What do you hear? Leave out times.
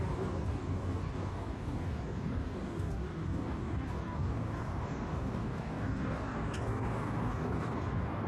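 Steady road traffic noise.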